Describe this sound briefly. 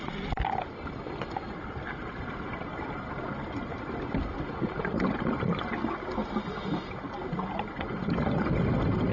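Scuba regulator breathing heard underwater.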